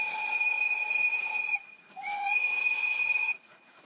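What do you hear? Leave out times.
Italian-built Mallet steam locomotive working hard upgrade.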